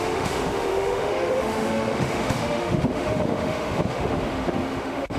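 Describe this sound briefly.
Shinano Railway 115 series electric train accelerating out of the station past the platform: the traction motors whine, one tone rising slowly in pitch, while the wheels clack over the rail joints.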